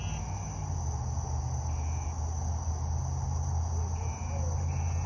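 Crickets and other insects trilling steadily in a summer chorus, with a few short, separate buzzes about one and a half and four seconds in, over a steady low hum.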